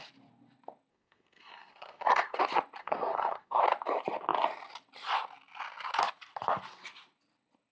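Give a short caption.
Scissors cutting through printed book pages: spells of crisp snipping and paper crackle, with breaks between them.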